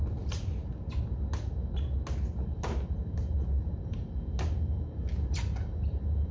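A towel wiping down a car's door and window glass: irregular sharp clicks and short rubbing scrapes, about one or two a second, over a steady low rumble.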